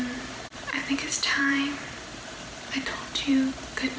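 A woman whispering and speaking softly in ASMR style, in short phrases with pauses.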